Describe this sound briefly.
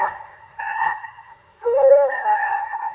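Redbone hounds baying on a mountain lion's trail: a run of short chop barks.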